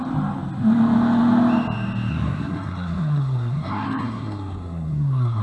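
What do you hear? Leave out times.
A rally car's engine running hard on the stage.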